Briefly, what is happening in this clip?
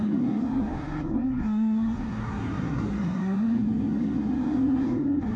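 Honda Civic 1.6 rally car's engine heard from inside the cabin, accelerating hard through the gears.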